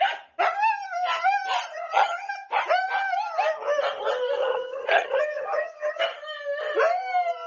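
Siberian huskies howl-talking: long wavering 'woo-woo' vocalizations that glide up and down in pitch in speech-like phrases.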